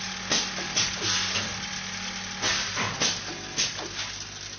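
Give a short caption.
Automatic snack weighing and packing machine running: a steady mechanical hum and rattle from the feeder carrying snack mix across its steel tray. About five sharp clacks come at irregular intervals.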